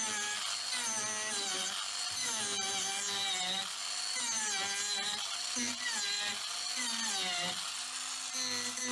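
Proxxon long-neck angle grinder driving a 50 mm, 8-tooth King Arthur's Tools mini chainsaw carving disc, cutting and scooping into softwood. The motor's pitch repeatedly sags as the teeth bite and rises again as the pressure eases. Near the end it runs steadier with the disc lifted off the wood.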